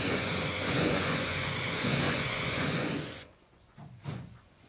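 Pressure washer spraying water onto a car, a steady hiss of spray over the pump's hum. It cuts off suddenly about three and a half seconds in, leaving a much quieter room with a few faint brushing sounds from a microfibre towel laid over the car.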